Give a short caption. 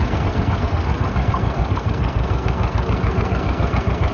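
John Deere 630 two-cylinder tractor engine running steadily while the tractor is driven, with an even, regular exhaust beat heard from the operator's seat.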